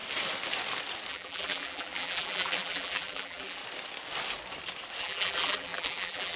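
Plastic oven cooking bag crinkling and rustling as its gathered top is twisted and knotted by hand: a steady run of small irregular crackles.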